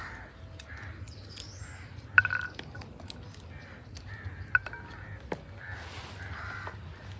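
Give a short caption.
Fresh green peas being shelled by hand.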